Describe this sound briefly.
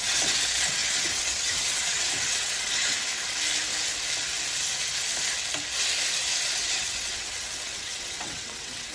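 Freshly added chopped tomatoes sizzling in hot oil with fried garlic and onion in a wok, with a spatula stirring and scraping through them.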